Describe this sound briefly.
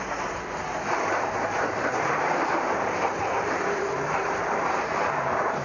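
Pressure washer spraying water onto a car's paintwork.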